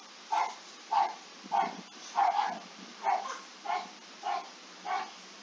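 A dog barking over and over at an even pace, a little under two barks a second.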